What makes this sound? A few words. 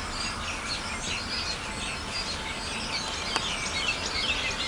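birds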